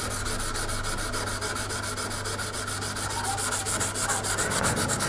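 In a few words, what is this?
sandpaper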